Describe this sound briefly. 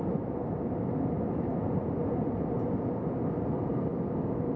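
Airbus A320 cabin noise in flight: the steady roar of the jet engines and rushing airflow heard from a window seat, with a constant drone tone running through it.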